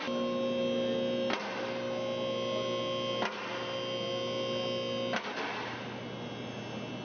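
Car lift's electric hydraulic pump motor running with a steady hum and whine as it raises the car, with a short sharp click about every two seconds.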